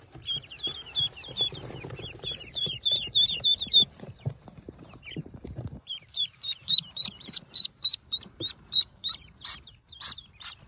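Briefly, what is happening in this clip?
A newly hatched duckling peeping.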